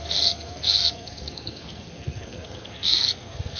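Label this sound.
insects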